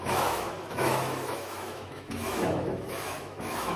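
A steel plastering trowel scraping across wet cement-and-sand mortar as it smooths a wall patch, in several rasping strokes about a second apart.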